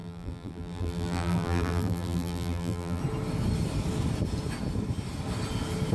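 Steady low machinery rumble with a faint constant hum, filling the background while lashing chains are being tensioned.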